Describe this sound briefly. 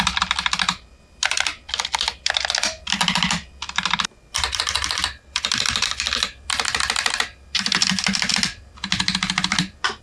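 Roccat Vulcan TKL keyboards being typed on: first short bursts of key clacks on the stabilized long keys, whose wire stabilizers rattle.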